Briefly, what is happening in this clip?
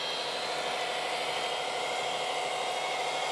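Radio-controlled construction vehicles' electric drive motors and gearboxes whining as the machines drive.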